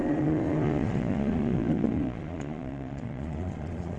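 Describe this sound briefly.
Jaguar F-Type's supercharged engine accelerating hard through the gears, heard from inside the cabin: the pitch climbs with the revs and drops back at each gear change, over and over.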